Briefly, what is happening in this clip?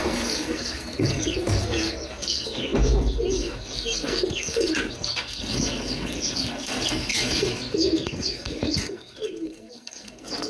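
Pigeons cooing in low repeated phrases over constant high chirping of small birds.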